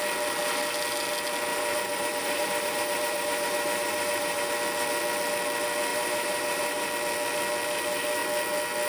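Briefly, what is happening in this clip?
South Bend Model A lathe running steadily with a constant whine, its tool taking facing cuts across a large nut threaded onto the spindle.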